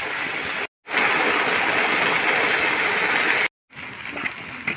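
Steady hissing of food cooking in a pot over a wood fire, heard in three short stretches cut apart by two brief silences. The middle stretch is the loudest; the last is quieter, with a few faint clicks.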